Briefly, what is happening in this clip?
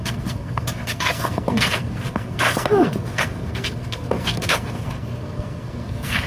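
A tennis rally on a hard court.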